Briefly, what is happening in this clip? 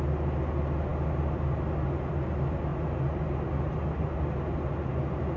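Airliner cabin noise in flight: the steady, low drone of the engines and the airflow past the fuselage, unchanging throughout.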